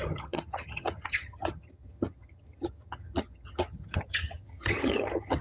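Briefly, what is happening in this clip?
Close-miked chewing and biting with irregular crunches, a mouthful of rice noodles and raw vegetables being eaten.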